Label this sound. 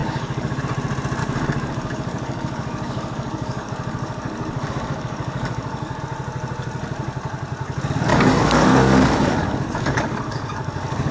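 engine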